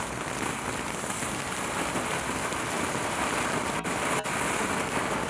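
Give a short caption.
Black Cat Illuminati fountain firework spraying sparks with a steady hiss, broken by a few sharp crackles and pops.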